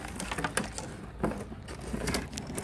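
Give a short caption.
Irregular rustling, crinkling and knocking of packaging being handled: a power supply in a plastic bag slid out of its cardboard box, and its bundle of sleeved cables lifted out and shaken loose.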